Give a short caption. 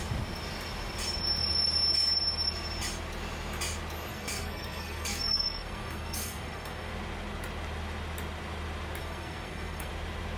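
Class 142 Pacer diesel railbus drawing slowly into a platform.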